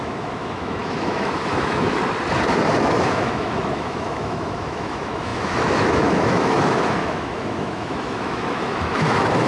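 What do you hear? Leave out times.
Small sea waves breaking and washing up a sandy shore at the water's edge.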